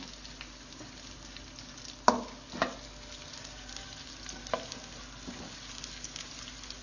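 Sliced onions sizzling and crackling in hot oil as a wooden spatula stirs them around the pan. A few sharp knocks of the spatula against the pan, the loudest two about two and two and a half seconds in.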